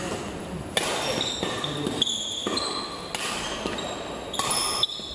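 Badminton rally: sharp racket strikes on the shuttlecock a second or so apart, with short high squeaks of court shoes on the hall floor between them, echoing in the hall.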